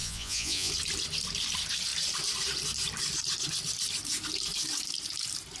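Tap water running and splashing over a plastic dishwasher drain filter while it is scrubbed with an old toothbrush, an irregular scratchy brushing over the splashing water.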